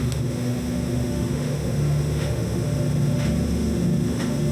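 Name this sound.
clock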